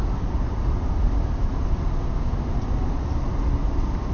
Vermont, Austin, TX - Snow
Snow Day
Recorded with Lom Usi and Sound Devices 633